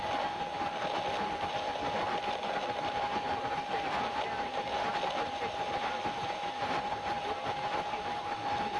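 Steady rumbling noise with one steady tone running through it, unbroken and even in level, fading in at the very start.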